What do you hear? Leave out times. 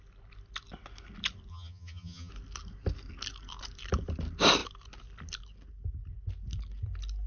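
Close-miked chewing and mouth smacks as fish curry and rice are eaten by hand, with many small crunches and clicks and a few sharper knocks.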